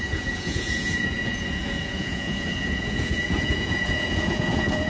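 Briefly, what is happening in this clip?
Long Island Rail Road M7 electric multiple-unit cars rolling past close by: a steady rumble of wheels on rail under a high, steady wheel squeal that drops out briefly a few times.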